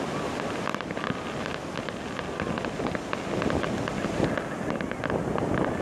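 Aerial fireworks bursting: an irregular rapid series of sharp bangs and crackling pops, several a second, the loudest about a second in, over a steady low rush.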